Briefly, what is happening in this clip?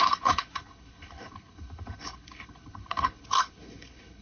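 Light, scattered metallic clicks and taps of small hand tools being handled: a hex driver bit and adapter being fitted into a small torque-limiting driver.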